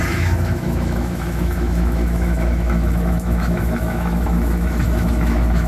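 Liberty Pumps sewage pump running with a steady hum, plugged straight into the outlet so that it bypasses its float switch and pumps down the sanitary sump basin; the piggyback float is not working.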